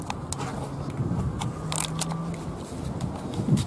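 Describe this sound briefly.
Low, steady background rumble of a city street.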